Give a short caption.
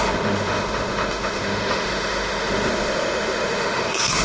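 Electric hand mixer running steadily with its beaters in a stainless steel bowl.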